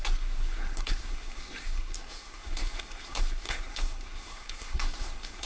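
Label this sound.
computer mouse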